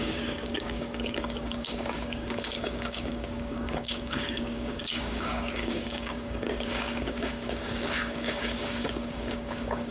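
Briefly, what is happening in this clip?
Close-up mouth sounds of eating a soft flour-tortilla chicken taco: biting and chewing, with many irregular sharp smacks and clicks.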